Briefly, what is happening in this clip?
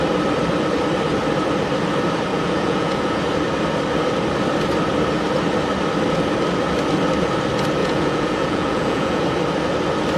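Steady noise inside a car cabin while driving on snow-covered streets: engine and tyre rumble, with a faint steady whine.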